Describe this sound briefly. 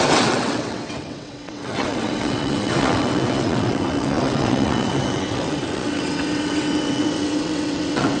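Roll forming machine running steadily as it forms a blue rib-type roofing sheet.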